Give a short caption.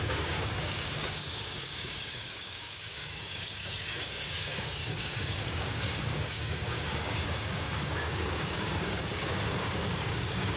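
Loaded coal hopper cars rolling past steadily: steel wheels rumbling and clacking over the rail joints, with a thin high-pitched wheel squeal running over it.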